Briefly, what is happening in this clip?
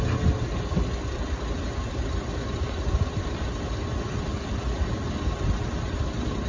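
Volkswagen Jetta MK5 2.5 inline-five running steadily through a modified exhaust that has had its intermediate muffler removed, giving a low, even exhaust note with no marked revving.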